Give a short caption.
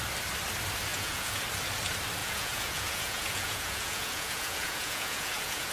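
Heavy rain falling steadily as an even hiss. Low rumbles of thunder come and go beneath it.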